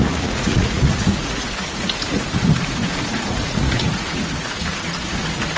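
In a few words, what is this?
thunderstorm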